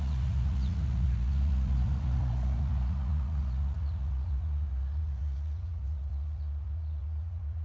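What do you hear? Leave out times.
Steady low mechanical drone, a continuous hum that holds at an even level.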